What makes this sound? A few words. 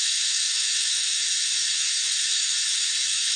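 hose spray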